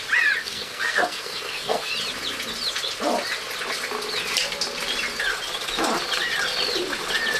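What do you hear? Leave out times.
Farmyard chickens clucking and birds chirping.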